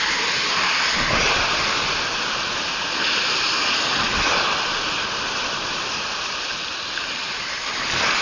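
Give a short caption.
Water rushing and spraying down a water slide under a rider's inflatable tube: a steady, loud hiss of water with a few low thumps as the tube bumps along the flume.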